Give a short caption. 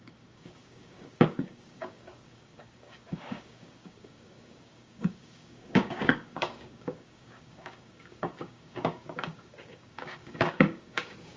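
Hard plastic parts of a Hoover Rewind bagless vacuum's dust cup being handled: scattered clicks, knocks and rattles as the cup is taken off the body and its lid worked, in short clusters with quiet gaps between.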